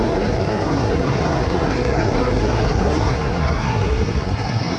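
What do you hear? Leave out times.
Go-kart engine running hard, heard from the driver's seat, its pitch climbing and falling with the throttle.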